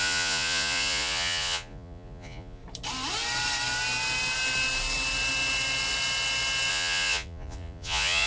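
Cordless drill turning a combined drill-and-tap bit in a hole in the cast-aluminium cover of a Tesla large drive unit at slow speed. The motor whines in three runs: one of about two seconds, a longer one of about four seconds whose pitch rises and then holds, and a brief one near the end that winds down.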